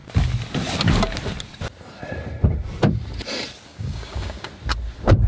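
Car doors and people getting into a car: a string of clunks and thumps, about seven, with handling noise between them. The loudest come at the very start and about five seconds in.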